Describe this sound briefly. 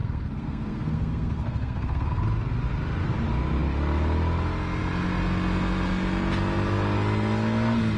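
Car engine running while driving, with road and tyre noise.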